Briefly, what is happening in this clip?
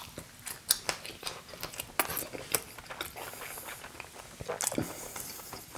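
A person chewing a bite of pizza close to the microphone: irregular crunches, smacks and wet mouth sounds.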